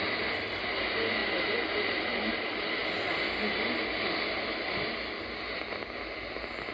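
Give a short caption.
Shortwave static and hiss from a Malachite-clone DSP SDR receiver in AM mode as it is tuned across the 49 m band, with a faint broadcast voice coming and going under the noise. Signals are weak, which is put down to a minor geomagnetic storm.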